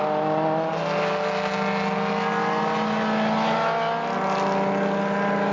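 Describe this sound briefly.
Several historic single-seater formula racing cars driving past, their engine notes overlapping and repeatedly rising under acceleration and dropping at gear changes and braking.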